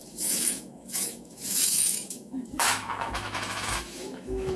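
A small bag of quarters being handled, the coins jingling and clinking in short bursts, with one sharp clink a little under three seconds in.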